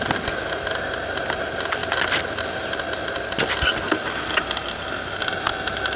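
Quarter horse walking on arena dirt, its hooves and tack giving scattered, irregular sharp clicks and taps over a faint steady hum.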